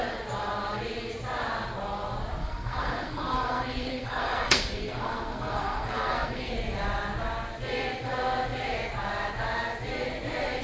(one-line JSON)
{"title": "Mengjia Longshan Temple, 萬華區, Taipei City - Chant Buddhist scriptures", "date": "2012-11-03 08:39:00", "latitude": "25.04", "longitude": "121.50", "altitude": "9", "timezone": "Asia/Taipei"}